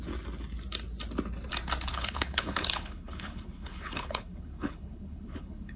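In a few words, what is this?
plastic wrapper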